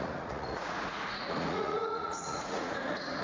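Box lacrosse play on an arena floor: the clatter of sticks and the hard rubber ball knocking and bouncing, with brief sneaker squeaks, echoing in a large hall.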